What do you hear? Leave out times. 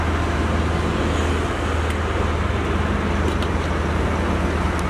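Steady road-traffic noise with a constant low rumble, and a few faint light clicks and rustles on top.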